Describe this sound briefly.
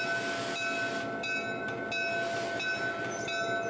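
Standing steam locomotive N&W 611 and an idling diesel beside it, giving a steady high whine and hiss with light rapid ticking.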